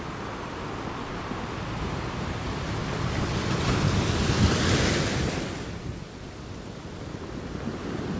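Surf washing in a steady rush, with one swell that builds to its loudest a little past halfway, then drops away quickly.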